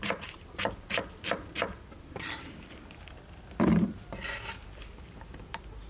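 A knife slicing pineapple on a wooden chopping board: about five quick cuts in the first two seconds, then a heavier thump about four seconds in and a short scrape.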